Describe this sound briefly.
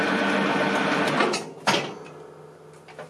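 Metal lathe running with a steady whine of several tones while a carbide-insert tool turns down the spinning spindle blank.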